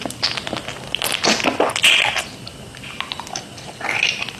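Close-miked eating sounds as someone bites into a crunchy food and chews it: a run of sharp crunches about one to two seconds in, quieter chewing after, and another crunch near the end.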